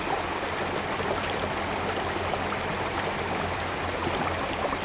Irrigation waterway, The sound of water, Very hot weather
Zoom H2n MS+ XY